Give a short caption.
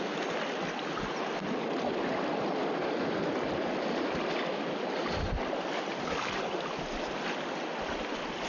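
Upper Deschutes River running fast and shallow around the logs, a steady rushing of current.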